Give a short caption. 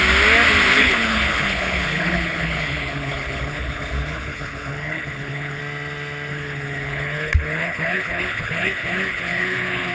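Snowmobile engine running under way, its pitch rising and falling with the throttle.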